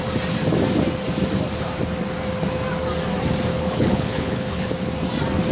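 Boat engine running steadily under way, with a steady hum, water rushing past and wind buffeting the phone's microphone.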